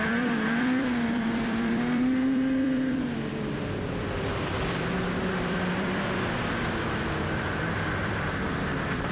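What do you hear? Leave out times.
2000 Ski-Doo Summit 800's two-stroke twin engine running on the trail.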